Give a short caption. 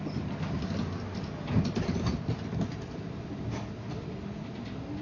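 A UTDC CLRV streetcar running along its track: a steady rumble with repeated clicks, knocks and rattles from the wheels and body.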